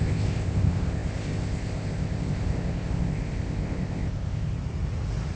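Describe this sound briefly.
Harbour ferry's engine running steadily as a low hum under the rush of water along the hull, with wind buffeting the microphone on the open deck.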